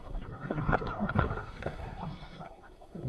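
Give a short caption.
Scuba diver breathing through a regulator underwater.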